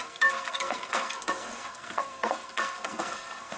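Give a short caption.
Wooden spatula stirring makhana (fox nuts) as they fry in ghee in a nonstick wok.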